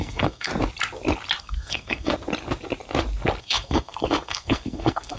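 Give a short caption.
Eating sounds: chewing and wet mouth clicks over a mouthful of beef curry and rice, with fingers mixing rice and curry by hand.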